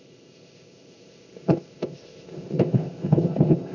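A run of knocks and thumps from people scrambling hurriedly into a car, starting with two sharp knocks about two seconds in and growing busier near the end, over a low steady hum.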